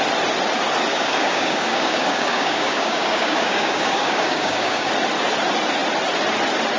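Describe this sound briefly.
A large congregation praying aloud all at once: a steady, dense wash of many voices in which no single voice stands out.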